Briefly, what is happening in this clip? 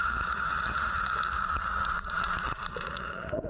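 Boat engine heard underwater as a steady whine over a low rumble.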